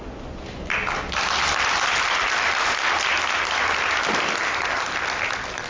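Audience applauding, beginning about half a second in and thinning out near the end.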